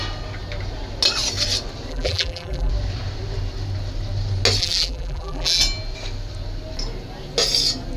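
A steel plate clanking and scraping against the rim of a stainless steel mixer-grinder jar as boiled greens are pushed off it into the jar: a handful of separate metallic clinks and scrapes.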